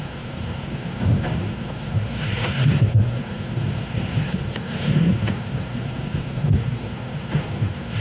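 Handling noises of a Torah scroll on a wooden reading table: irregular soft knocks and thuds as the wooden rollers are moved, with a few sharper clicks and brief rustles of the parchment, close to a microphone.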